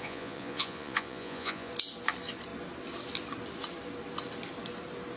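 Metal fork cutting into pancakes and tapping and scraping against a ceramic plate: a scatter of light, sharp clicks every half second or so.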